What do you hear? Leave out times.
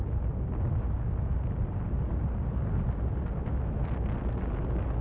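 Wind and road noise of a moving car picked up by a camera microphone on its bonnet: a loud, steady, low rumble with brief gusts hitting the microphone.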